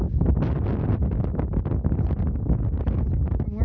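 Strong wind buffeting the microphone: a loud, gusting low rumble. A brief wavering pitched sound comes in near the end.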